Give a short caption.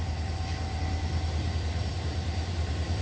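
ALCO WDG3A diesel locomotive chugging slowly as it hauls a goods train past, a steady low throb.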